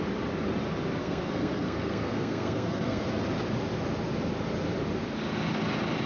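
Embraer 195 jet engine and airflow noise heard inside the cabin, steady, then stepping up to a louder, hissier level with a low hum about five seconds in.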